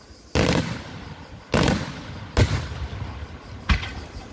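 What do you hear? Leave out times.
Daytime fireworks display.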